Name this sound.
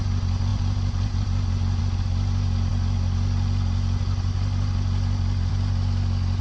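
motorcycle engine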